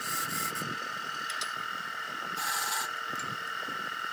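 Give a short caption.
Wood lathe running with a steady whine while a hand-held turning tool scrapes and cuts the spinning wood of a tiered fruit dish, with irregular rasping and ticking from the cut.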